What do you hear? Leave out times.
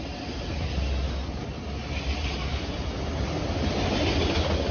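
Union Pacific freight train's cars rolling past at speed: a continuous low rumble and clatter of wheels on rail, with wheel squeal rising and fading at times.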